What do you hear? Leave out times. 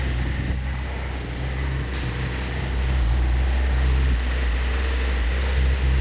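Carbureted Toyota 22R four-cylinder engine idling low, held where it is almost dying, while it is checked for a vacuum leak.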